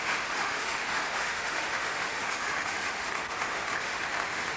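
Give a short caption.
A large hall full of seated delegates applauding: dense, steady clapping that keeps on evenly without building or fading.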